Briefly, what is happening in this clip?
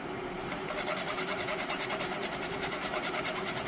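Whole nutmeg grated on a Microplane rasp grater: a steady scraping in quick, even strokes.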